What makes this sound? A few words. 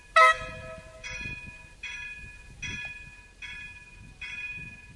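bell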